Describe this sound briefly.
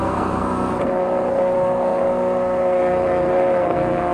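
Ferrari GTC4Lusso's 6.3-litre V12 running through an aftermarket Capristo exhaust while driving, a loud steady note heard from just behind the tailpipes. Several times the note briefly breaks and settles at a new pitch.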